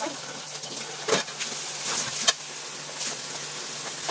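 Kitchen clatter over a steady low hum: a few sharp knocks of utensils and cookware, the loudest about one and a half seconds in and another about a second later.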